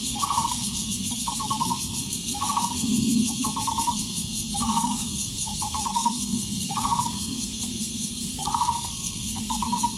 獅頭坪大橋, Emei Township - Birds and cicadas
Birds and cicadas, traffic sound, Zoom H2n MS+XY